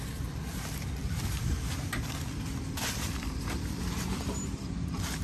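Steady low rumble of an idling farm tractor engine, with a faint steady hum over it and a couple of sharp clicks about two and three seconds in.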